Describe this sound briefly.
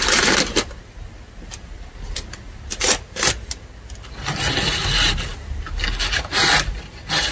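Thin incense sticks rustling and clicking against each other as they are counted out by hand, in short dry swishes and light taps at irregular intervals.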